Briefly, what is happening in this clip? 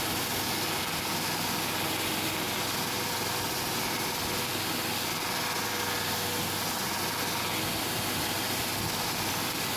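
A 2x72 belt grinder running steadily while a forged steel knife blade is ground across the belt, a hum under a loud rasping hiss of steel on the abrasive.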